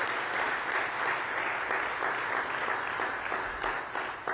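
Congregation applauding: dense, steady clapping that thins to a few scattered claps near the end.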